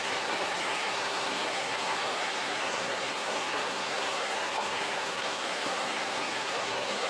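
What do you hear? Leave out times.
Steady rush of running water flowing through trout-hatchery incubation trays, with a couple of faint ticks.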